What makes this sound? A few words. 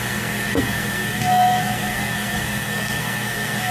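fluorescent light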